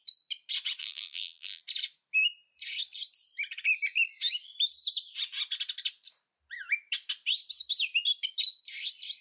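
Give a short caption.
Male oriental magpie-robin singing loudly and without letup: rapid, varied phrases of chattering, trilled and whistled notes, full of mimicked phrases, broken by short pauses.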